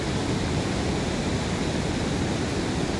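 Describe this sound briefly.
Waterfall in spate: a heavy, steady rush of peat-brown floodwater pouring over limestone steps.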